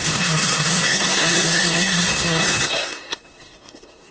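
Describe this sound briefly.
String trimmer running at full speed through tall grass.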